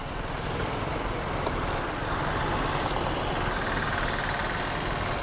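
KTM Duke motorcycle under way: steady wind rush over a helmet chin-mounted microphone, with the engine and tyre noise running underneath.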